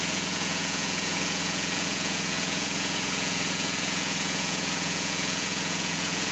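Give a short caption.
KD 550 HM mini rice milling machine running steadily with a constant mechanical drone while it mills rice, turning out fine, soft bran.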